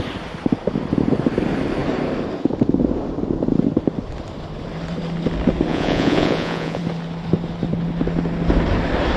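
Wind rushing over the microphone while skiing downhill, with the hiss of skis sliding on snow that swells and fades every second or two as they turn. A steady low hum comes in about halfway through.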